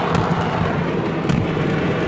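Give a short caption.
A stock of fireworks going off all at once in an explosion: a dense, continuous crackle of many bangs and pops.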